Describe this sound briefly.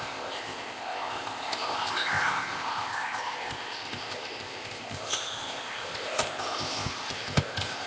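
Volleyball rally in a large sports hall: the ball is struck and lands with several sharp slaps and thuds.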